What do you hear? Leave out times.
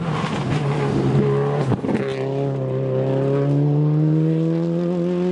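Subaru Legacy rally car engine at full throttle, its pitch climbing and dropping at each gear change, with a deep dip and climb again as it slows for a bend. Heard over several passes that break off abruptly.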